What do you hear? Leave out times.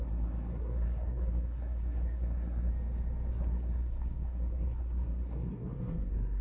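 Scania R500 truck engine running steadily, heard from inside the cab.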